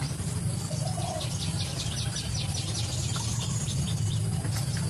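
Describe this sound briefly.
Small birds chirping.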